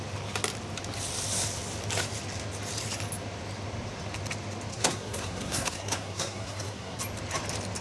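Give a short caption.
A thin plastic carrier bag rustling and crinkling as it is handled, with small clicks and taps, over a steady low hum.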